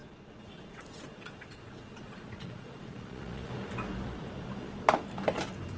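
Metal spoons clicking and scraping against plastic ice cream tubs, with a few sharper clicks from about five seconds in, over a low rumble that builds from about two and a half seconds in.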